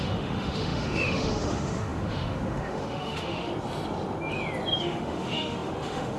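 Outdoor evening ambience: a steady low background noise with small birds chirping and calling over it, short falling and rising notes repeated throughout.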